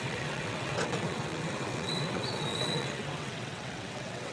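Stir-frying on a gas ring: the burner runs with a steady roar under the wok while noodles sizzle, and a metal spatula scrapes and knocks against the wok as they are tossed, with a sharp knock about a second in and a brief thin metallic squeal around two seconds in.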